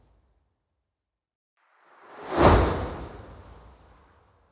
Magic Whoosh ( Air, Fire, Earth )
fireball, flyby, game-sound, magic, magical, magician, rpg, spell, swoosh, whoosh, wizard